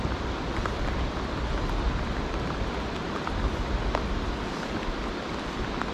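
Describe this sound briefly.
Steady rain falling on a river's surface, an even hiss dotted with many small, sharp drop ticks.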